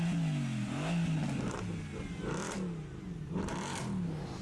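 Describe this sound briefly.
Mercedes-AMG car engine revved in quick blips, its pitch rising and falling again and again, with a few sharp cracks from the exhaust in between.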